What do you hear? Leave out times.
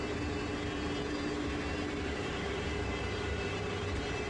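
Steady hum and hiss of an electric fan running, with a few faint held tones in the drone.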